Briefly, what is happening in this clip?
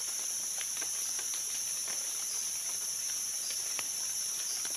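Steady high-pitched drone of tropical forest insects, over scattered crackles and snaps of dry leaf litter and twigs as someone works on the forest floor.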